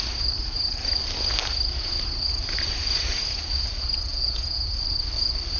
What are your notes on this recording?
above the trees, grass is getting dry and almost all seeds flew already on their seasonal path